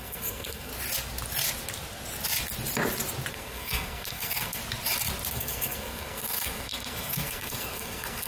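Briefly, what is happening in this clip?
Pocket knife blade slicing through eastern white pine: a string of short, crisp cuts at an irregular pace, some in quick runs, as chips are taken off while whittling.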